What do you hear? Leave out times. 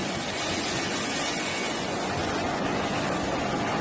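Automatic bottle labelling machine and its conveyor running, a steady dense hiss of machinery.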